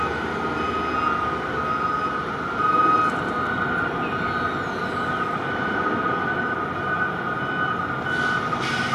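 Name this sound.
warning beeper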